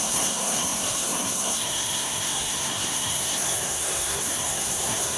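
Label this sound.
blender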